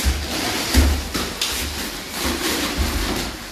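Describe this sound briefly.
Two grapplers in gis moving on foam mats: several dull thumps of bodies and bare feet landing on the mats.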